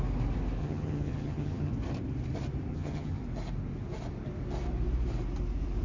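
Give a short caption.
Steady low rumble of road traffic.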